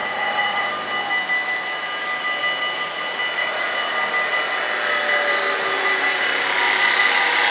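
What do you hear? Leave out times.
Dutch level-crossing warning bells ringing steadily while an NS Sprinter Lighttrain electric train passes over the crossing.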